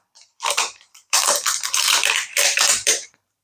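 Thin plastic skin crinkling and rustling as it is peeled off the body of a solar flip-flap flower toy, in a few short bursts with brief pauses between.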